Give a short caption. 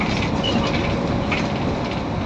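Inside a Mercedes-Benz O530G Citaro articulated bus under way: steady engine and road noise.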